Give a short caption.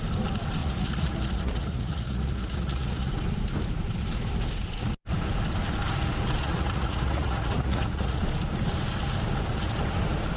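Steady rush of wind buffeting the microphone of a camera on a moving bicycle.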